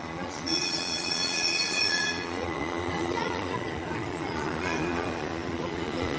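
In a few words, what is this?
tram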